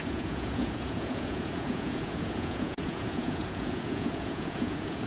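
Heavy rain pouring down in a steady, even rush, with water running over the edge of leaf-clogged rain gutters.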